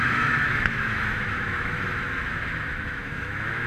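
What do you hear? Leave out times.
Snowmobile engine running steadily under way, a constant high whine over a low drone.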